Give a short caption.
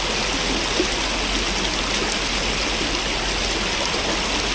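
Running water of a stream: a steady, even rush with no change in level.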